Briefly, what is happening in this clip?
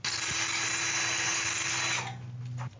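Cordless driver driving a blue-headed masonry screw through an aluminum door frame into concrete block.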